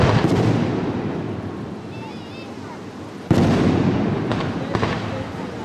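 Fireworks display: aerial shells going off with sharp bangs, one right at the start and another about three seconds in, then two smaller reports. Each bang is followed by an echoing tail that fades away.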